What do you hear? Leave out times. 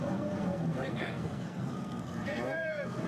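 Several demolition derby cars' engines running together at idle, with repeated revs that rise and fall throughout.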